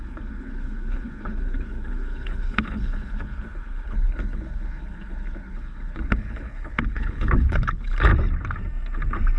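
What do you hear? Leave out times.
Water rushing and splashing along the hulls of a Mini40 model trimaran under sail, with wind rumbling on the onboard camera.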